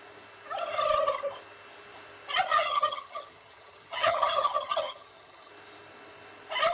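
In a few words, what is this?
turkey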